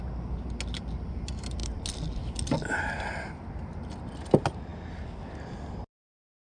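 Small metallic clicks and clinks of pliers working a lure's hooks free from a largemouth bass's mouth, over a low steady rumble. One sharper click comes about four seconds in, and the sound cuts off suddenly near the end.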